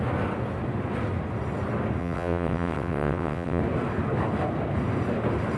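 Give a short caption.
Train cars rolling past: a steady rumble of wheels on rail, with the wheels clicking over the rail joints.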